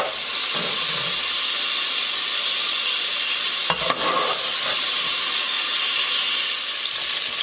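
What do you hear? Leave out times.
Sliced smoked sausage sizzling steadily in hot olive oil in a stockpot.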